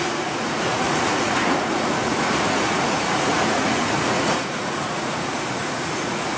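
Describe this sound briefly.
Sawmill machinery running: lumber carried along powered roller conveyors, a steady, dense mechanical noise with a faint hum and a few brief knocks.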